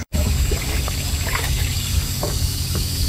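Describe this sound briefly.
Wind on the microphone as a steady low rumble and hiss, with faint water sounds from a canoe on a river.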